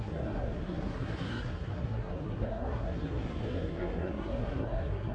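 Steady wind rush and road noise on the microphone of a moving motorcycle, with a voice singing held, wavering notes over it.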